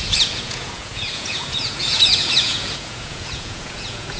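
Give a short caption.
Small birds chirping in quick, rapid runs of short high calls.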